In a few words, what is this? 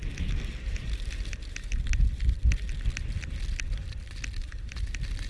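wind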